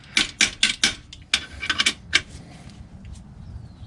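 Sharp metallic clicks of a hand tool with an Allen bit working at an oil pan bolt, about four to five a second, turning lighter and sparser about one and a half seconds in, then stopping.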